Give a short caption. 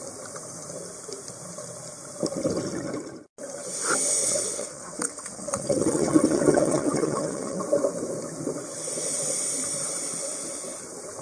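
Scuba diver breathing through a regulator underwater.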